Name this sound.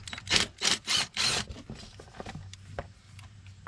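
impact driver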